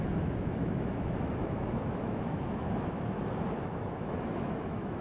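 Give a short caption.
Strong ocean surf breaking and washing up a sandy beach: a continuous rush of waves, swelling slightly in loudness as each wave breaks.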